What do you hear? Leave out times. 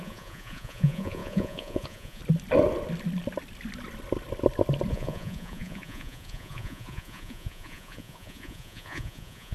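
Muffled underwater water noise, with irregular thumps and knocks scattered through it, heard through an underwater camera's housing.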